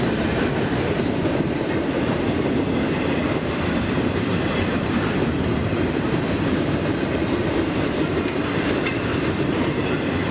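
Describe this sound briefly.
Double-stack intermodal freight train passing close by, its steel wheels rumbling and clacking over the rail joints in a loud, steady stream.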